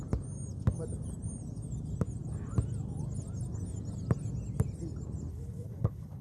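Football kicked back and forth in the air between two players. Seven sharp kicks, mostly in pairs about half a second apart (a touch to control, then the pass), a pair roughly every two seconds, over a steady low hum.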